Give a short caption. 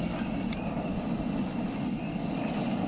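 Single-burner propane camp stove on a 1 lb canister, just lit and burning with a steady, even rushing sound.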